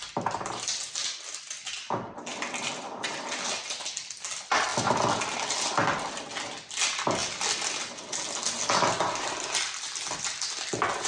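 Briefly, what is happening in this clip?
Plastic wrapping crinkling as a roll of backgammon checkers is unwrapped, with the checkers clicking and clattering against each other as they are tipped out onto the board.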